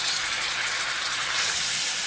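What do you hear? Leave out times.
Chicken pieces and garlic sizzling in hot vegetable oil in a wok, stirred with a metal spatula that clacks and scrapes against the pan.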